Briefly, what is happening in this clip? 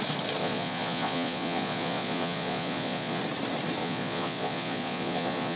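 Steady hiss of steam escaping through the air vent on a dial-gauge pressure canner's lid. The vent has not yet sealed and popped up, so pressure has not begun to build on the gauge.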